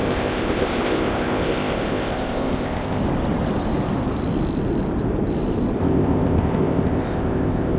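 Steady rushing of churning, turbulent river water.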